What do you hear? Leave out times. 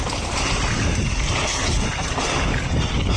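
Downhill mountain bike descending a dirt trail at speed: steady wind rush on the action-camera microphone over tyre noise on dirt, with the bike rattling over bumps.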